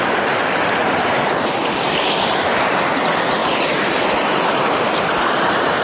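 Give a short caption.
Steady rush of a stream, a constant wash of flowing water.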